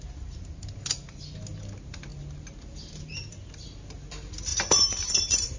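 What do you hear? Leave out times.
Metal tools clinking and knocking against a motorcycle's clutch assembly as it is taken apart: a handful of sharp metallic clinks spread out.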